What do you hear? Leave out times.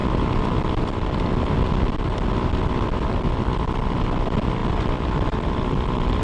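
Honda Click 125 fi scooter's single-cylinder engine, fitted with a speed-tuner CVT setup and an aftermarket pipe, running steadily near full speed at about 100 km/h, mixed with heavy wind noise on the microphone.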